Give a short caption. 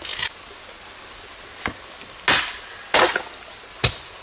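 A knife chopping and splitting bamboo.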